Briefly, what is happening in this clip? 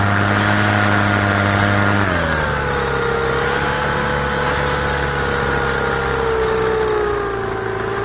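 Model glider's pylon-mounted motor and propeller running, heard from on board.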